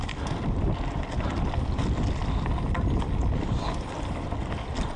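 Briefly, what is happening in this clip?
Mountain bike descending a rough dirt trail: tyres rumbling over the ground and wind buffeting the camera's microphone, with frequent small clicks and knocks from bumps.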